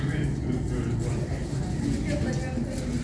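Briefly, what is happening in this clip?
Indistinct chatter of several people over a steady low rumble of airport machinery.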